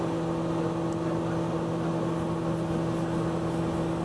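A steady machine hum with a low tone and its overtone over an even background noise, unchanging throughout.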